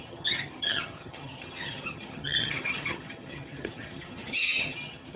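Budgerigars giving scattered short high chirps, the loudest about four and a half seconds in.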